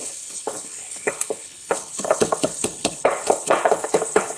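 Wooden pestle pounding garlic cloves in a wooden mortar: a few spaced knocks, then from about two seconds in a fast run of sharp strikes, about six a second.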